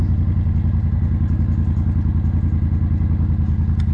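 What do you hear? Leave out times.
Motorcycle engine idling steadily at low revs with a rapid, even pulse, heard close up from the bike carrying the camera.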